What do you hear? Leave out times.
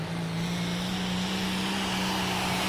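John Deere 4430 pulling tractor's turbocharged diesel engine at full throttle during a pull.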